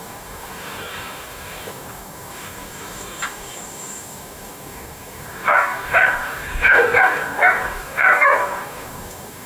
Lanuéjols, France - Rainy day
In this rainy and windy day, I just wait rain stops, but it never stops. A dog is devoured by boredom, and in this small village, nothing happens.
30 April